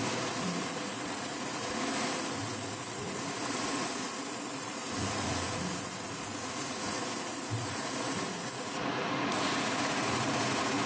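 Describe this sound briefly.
Airbrush hissing steadily as it sprays paint onto a plastic spoon, over the steady hum of a spray booth fan.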